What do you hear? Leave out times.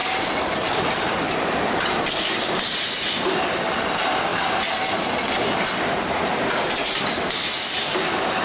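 Automatic packaging machine running on a spray-can line: continuous mechanical clatter.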